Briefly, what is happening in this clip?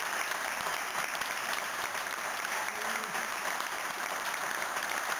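Audience applauding, many people clapping steadily at the same level throughout.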